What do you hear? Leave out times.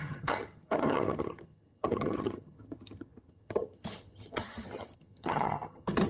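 Irregular clicks, clatters and thunks of clear plastic food-storage containers being handled.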